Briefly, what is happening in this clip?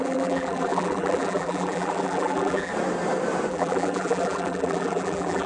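Keisei 3500-series train running.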